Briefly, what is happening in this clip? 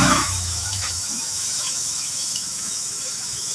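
Steady hiss of background noise.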